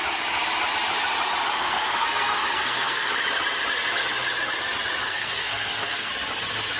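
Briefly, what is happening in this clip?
Railway turntable turning with an FS 625 steam locomotive aboard: a loud, steady mechanical running with a high hiss over it.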